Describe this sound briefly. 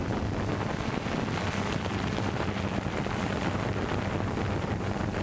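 DJI Phantom 2 quadcopter's electric motors and propellers running steadily while hovering, heard from the camera on the drone: a constant hum with a steady low tone under a rushing noise.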